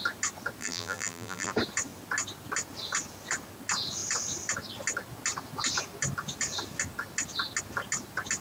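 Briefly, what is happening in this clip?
Wall clock ticking steadily in a quiet room.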